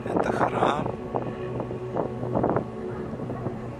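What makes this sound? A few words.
wind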